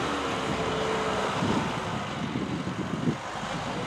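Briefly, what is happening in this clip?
John Deere backhoe loader's diesel engine running under load as it pushes snow with its front bucket, its note rising and falling.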